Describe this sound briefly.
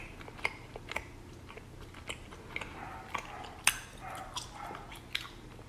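Close-miked chewing of raw honeycomb: wet, sticky smacks and clicks at irregular intervals as the waxy comb is worked in the mouth.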